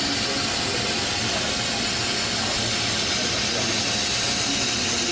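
A steady, even hiss with no distinct clicks, bursts or changes.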